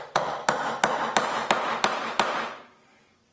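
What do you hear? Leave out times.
A wood chisel being struck again and again, chopping out a mortise in a wooden beam.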